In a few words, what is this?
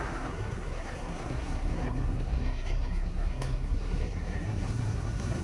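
vehicle engines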